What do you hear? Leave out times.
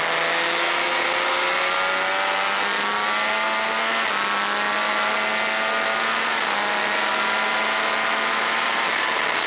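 Onboard sound of a Honda VFR400's V4 engine at high revs under race throttle. The pitch climbs and drops back at each of several upshifts, over steady wind rush on the microphone.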